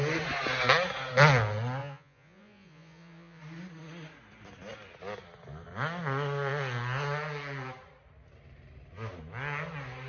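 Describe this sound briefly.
KTM 250 SX two-stroke motocross bike with a PPS exhaust being ridden hard round the track, its engine revving up and down over and over as the rider works the throttle.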